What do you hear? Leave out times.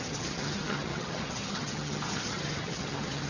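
Salmon steak sizzling in oil in a cast-iron skillet: a steady crackling hiss with fine pops throughout.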